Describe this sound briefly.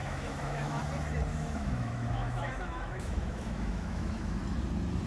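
Sports car engines accelerating through a city intersection, the revs climbing and stepping back down between gear changes.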